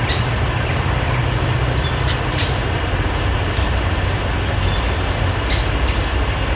組合屋生態池, 埔里鎮桃米里 - Ecological pool
Cicadas cry, Frogs chirping, Bird sounds
Zoom H2n MS+XY